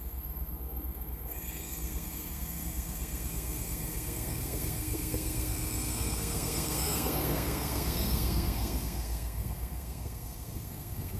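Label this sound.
freight train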